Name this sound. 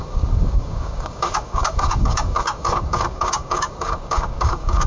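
ratchet wrench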